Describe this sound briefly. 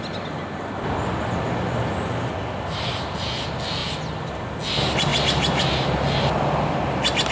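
Wild birds calling in short, rapid high trills, repeated many times, over steady background noise.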